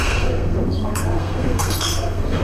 Long ambient in a quiet station.
Recorded as I slowly wander around the station on a quiet day. Workmen are refurbishing the old victorian canopy over the platform. A few people talk. 2 trains arrive and leave.
MixPre 6 II with 2 Sennheiser MKH 8020s
Worcestershire, England, United Kingdom, 8 June 2022